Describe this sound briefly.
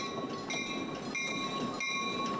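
A train horn sounds a long blast, a short one and another long blast as the train approaches a grade crossing, over the steady ringing of the crossing bell.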